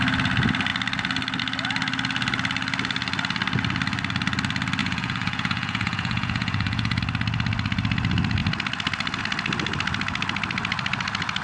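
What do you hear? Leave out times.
Single-cylinder diesel engines of two-wheel walking tractors running steadily as they haul loaded trailers.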